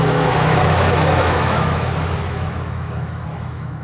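A road vehicle passing by: a steady rush of engine and road noise that swells to its loudest about a second in, then fades away gradually.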